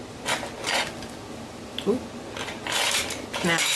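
Makeup brushes being handled and swapped, giving a few short clinks and taps.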